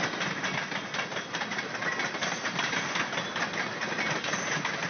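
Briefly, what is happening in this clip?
Freight train tank cars rolling past on the rails: a steady wheel-on-rail noise threaded with many quick, fine clicks.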